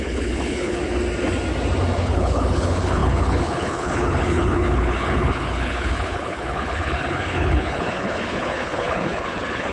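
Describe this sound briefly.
Loram rail grinder train passing at close range, its rotating grinding stones working the rail head with a loud, continuous grinding noise over the low rumble of the train.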